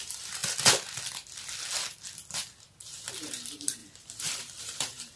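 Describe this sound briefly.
Thin black plastic bag crinkling and rustling while it is cut open with scissors, in irregular crackles and sharp snips.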